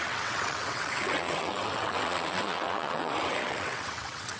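Ocean waves: a rushing wash of surf that swells to its loudest about two to three seconds in, then fades.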